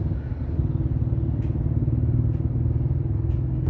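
A motor vehicle engine running steadily at a low pitch.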